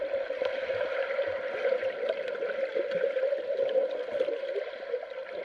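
Pool water heard with the microphone submerged: muffled bubbling and churning from swimmers' movements, over a steady low hum, with scattered small clicks.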